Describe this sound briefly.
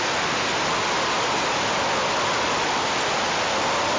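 Freefall wind rushing over a helmet-mounted camera's microphone: a loud, steady rush of noise with no let-up.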